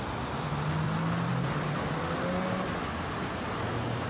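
City street traffic: a steady hum of car and truck engines and tyres on the road, growing a little louder about a second in as a vehicle passes.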